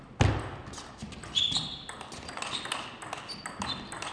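Table tennis rally: the celluloid-style ball clicking sharply off rackets and table in quick succession, with a loud thump about half a second in and a few short high squeaks of shoes on the rubber court floor.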